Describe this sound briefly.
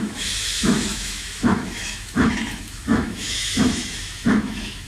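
LMS Princess Coronation Class 4-6-2 No. 6233 Duchess of Sutherland, a four-cylinder steam locomotive, pulling away with its train.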